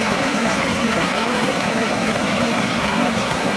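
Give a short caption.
Light truck's engine running steadily.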